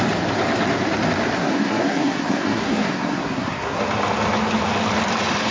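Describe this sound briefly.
Model trains running on a model railway layout: the steady whirr of small locomotive motors and the wheels running over the track.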